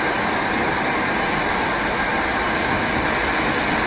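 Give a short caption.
Moscow metro 81-765 'Moskva' train running between stations, heard from inside the car: a steady rumble of wheels on rails.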